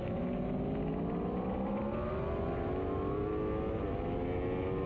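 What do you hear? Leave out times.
Motorcycle engine heard from on board at track speed, its revs climbing and falling again and again through the corners, over a steady rush of wind noise.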